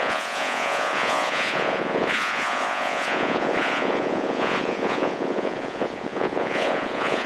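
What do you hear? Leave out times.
Mega truck engine racing hard, its pitch climbing and falling again and again as the driver revs up through the dirt course.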